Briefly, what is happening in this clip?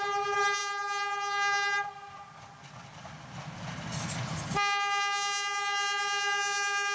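Ex-Queensland Railways DH-class diesel-hydraulic cane locomotive sounding two long single-note horn blasts.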